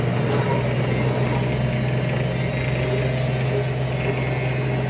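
Truck engine idling: a steady, unchanging low hum.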